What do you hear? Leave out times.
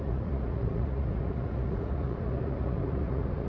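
Car cruising at highway speed, heard from inside the cabin: a steady drone of tyre and engine noise.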